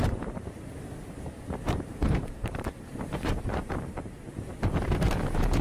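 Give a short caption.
Gale-force wind buffeting the microphone and heavy seas breaking over and against a ship's deck.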